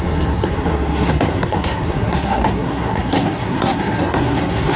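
Steel spoon scraping and clicking against a perforated stainless-steel strainer as boiled potato is pressed and mashed through it, in irregular strokes, over a steady low hum.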